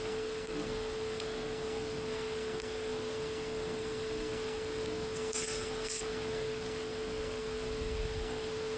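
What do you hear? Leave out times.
A steady hum held at one pitch.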